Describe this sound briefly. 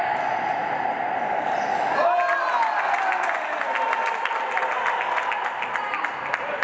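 A basketball game in a sports hall: the ball bouncing on the court and sneakers squeaking, under the shouts and chatter of players and spectators echoing in the hall.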